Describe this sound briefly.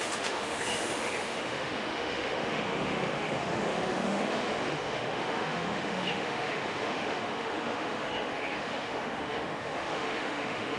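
Steady outdoor background noise with short bird chirps scattered through it.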